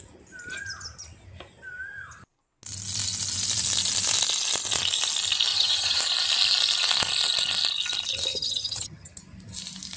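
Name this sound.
frying pan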